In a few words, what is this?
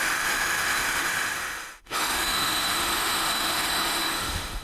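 cordless drill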